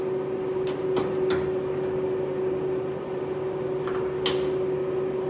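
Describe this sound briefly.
A steady hum throughout, with scattered sharp metal clicks and taps.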